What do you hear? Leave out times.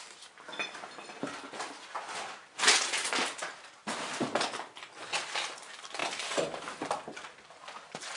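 Footsteps crunching and scraping over debris on a littered floor.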